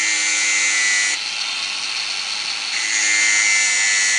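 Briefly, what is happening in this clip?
Makita DGA504 cordless angle grinder running with a steady high whine.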